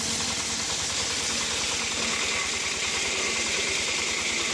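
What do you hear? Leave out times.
Engine-driven circular sawmill running steadily, its spinning blade adding a hiss over the engine.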